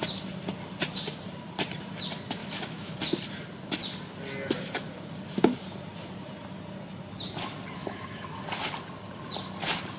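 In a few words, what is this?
digging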